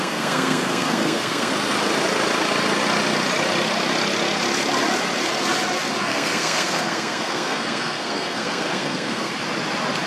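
Steady outdoor background noise: a constant, even roar with no distinct events.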